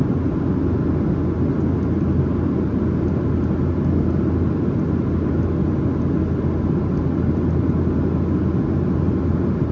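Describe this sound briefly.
Steady in-flight cabin noise of a Boeing 737-900ER heard from the main cabin: an even drone of the CFM56-7B turbofan engines and airflow, with a strong low hum underneath.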